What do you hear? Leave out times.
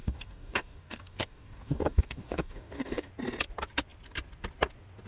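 Sped-up workshop handling of plywood parts: many quick knocks and clicks as the pieces are moved and fitted together.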